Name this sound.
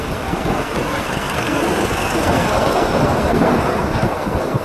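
wind noise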